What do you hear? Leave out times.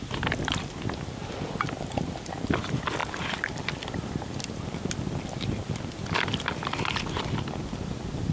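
Open wood campfire crackling softly.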